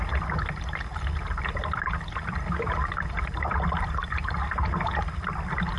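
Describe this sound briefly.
Kayak paddle strokes: water splashing and dripping off the blade in many small irregular splashes, over a steady low rumble.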